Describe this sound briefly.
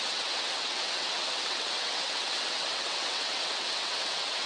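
Water rushing steadily down a small rocky waterfall, an even, unbroken noise.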